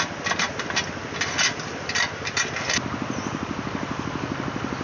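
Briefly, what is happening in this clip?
Small gasoline engine of a portable water pump running steadily.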